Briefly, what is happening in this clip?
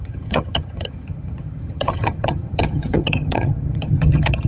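Plastic wiring-harness connectors being handled and pushed together: a string of small clicks and rattles.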